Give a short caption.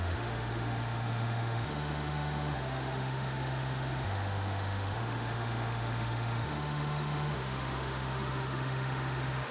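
Mountain river running fast over boulders: a steady, loud rush of white water.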